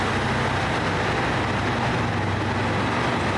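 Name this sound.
diesel train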